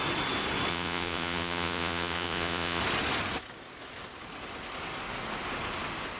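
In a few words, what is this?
truck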